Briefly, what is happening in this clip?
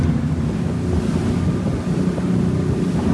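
Outboard-powered fishing boat running at speed on the open ocean: a steady drone from its twin outboard engines over rushing water and spray off the hull, with heavy wind buffeting the microphone.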